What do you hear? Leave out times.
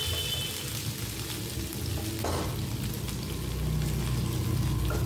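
Cumin seeds and chopped ginger sizzling in hot oil in a nonstick frying pan, stirred with a wooden spatula, with scattered sharp knocks.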